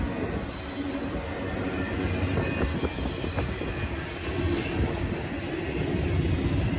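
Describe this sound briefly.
Intermodal freight train cars loaded with trailers and containers rolling past.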